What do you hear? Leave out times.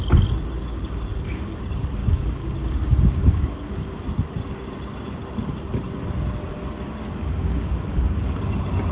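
Small diaphragm pump (a water-purifier booster pump run off two cordless drill batteries) running, sucking old power-steering fluid out of the reservoir through a hose.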